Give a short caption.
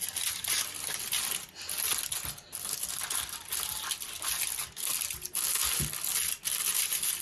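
Aluminium foil crinkling and rustling as a foil-wrapped package is pulled open by hand, with a few low thumps of handling against the plate and table.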